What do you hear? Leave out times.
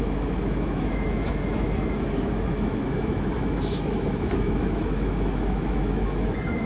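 Steady cabin noise inside a KRL electric commuter train.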